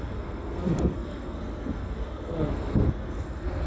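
Steady low rumble of buses and road traffic at a bus stop, with a short voice fragment a little past halfway and a single click about a second in.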